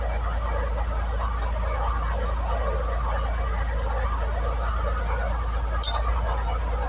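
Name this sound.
metal parts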